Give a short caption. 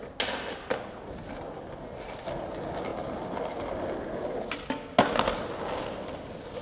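Skateboard wheels rolling over street asphalt, with sharp clacks of the board.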